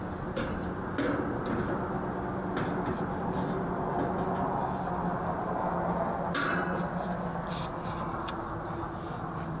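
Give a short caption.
A handful of sharp metallic knocks and clanks, some ringing briefly, as hands work on an air conditioner condenser's wire fan guard and fan motor, over a steady low hum.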